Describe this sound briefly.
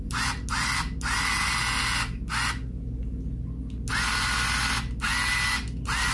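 Handheld cordless electric screwdriver fitted with a thin drill bit, run in a series of short bursts.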